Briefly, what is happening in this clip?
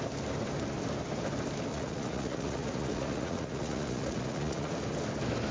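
New Holland TX65 Plus combine harvester running steadily while cutting barley: a constant engine drone mixed with the noise of its header and threshing machinery.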